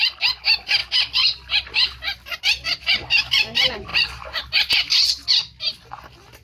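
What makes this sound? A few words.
monkey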